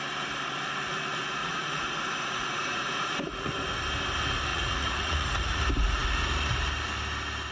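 Eastwind mini bulldozer pushing soil and rock: its engine running under load as it comes closer, with a deep rumble that grows louder from about halfway and is loudest about five and a half seconds in.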